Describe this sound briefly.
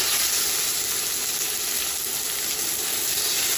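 Raw pork chops sizzling as they are laid one after another into a hot, oiled cast iron skillet.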